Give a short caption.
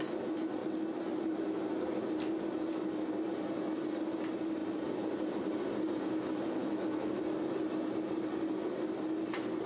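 Propane gas forge running on two burners: a steady rush of burning gas with a constant low drone underneath, heating a Damascus blade for hardening.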